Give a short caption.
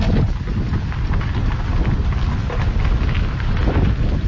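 Wind buffeting the microphone, a low rumble that rises and falls, with a 3/4-scale Case 65 hp steam traction engine running as it approaches.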